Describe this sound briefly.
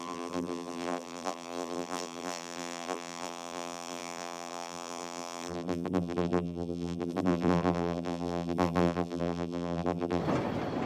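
Narrow-gauge railway carriages of the Ffestiniog and Welsh Highland lines running on the track.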